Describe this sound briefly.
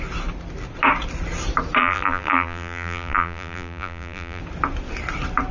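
A spatula stirring a thick sugar scrub in a glass bowl.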